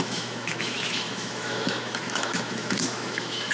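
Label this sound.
clicks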